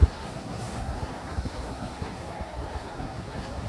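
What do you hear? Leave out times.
Wind buffeting the microphone in irregular low rumbling gusts.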